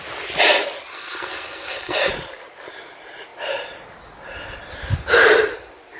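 A hiker breathing hard while climbing up a steep granite rock face: about four heavy breaths, roughly one every one and a half seconds, the last the loudest.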